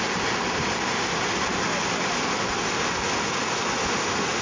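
Muddy flash-flood water rushing across a desert wash, a loud, steady rush of churning water.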